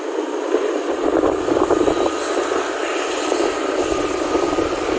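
Moving motor scooter: steady engine and road noise, with wind rumbling on the microphone from about half a second in.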